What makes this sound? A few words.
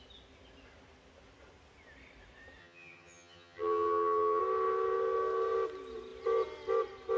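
train whistle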